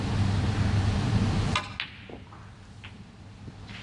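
A snooker cue tip strikes the cue ball with a sharp click, and about a quarter of a second later a second crisp click comes as the ball hits. A fainter click follows about a second after that.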